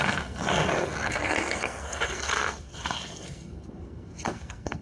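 Hockey stick blade and puck scraping on rough asphalt for about three seconds, followed by four short sharp clicks near the end.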